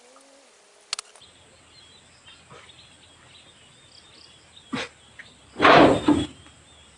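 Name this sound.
knocks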